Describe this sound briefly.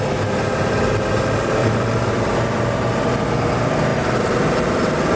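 Steady engine and road noise heard from inside the cab of an armoured military vehicle on the move.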